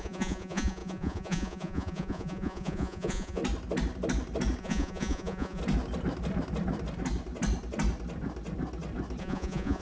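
Old hopper-cooled stationary engine of about 5000 cc running slowly, each firing stroke a sharp beat at an even rate of about three a second.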